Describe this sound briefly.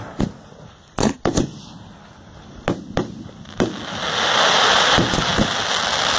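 Aerial fireworks going off.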